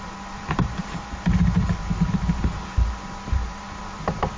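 Clicks and soft low thumps from a computer mouse and keyboard being worked on a desk, coming irregularly with a cluster about a second in, over a steady low electrical hum.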